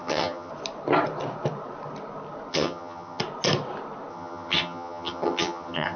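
Cardboard potion tiles being set down and squared into piles on a wooden tabletop: about a dozen irregular taps and clacks.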